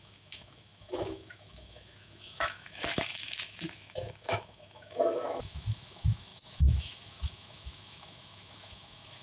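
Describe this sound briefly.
A metal slotted spoon clinking and scraping against a pan of frying oil as fried lentil fritters are lifted out.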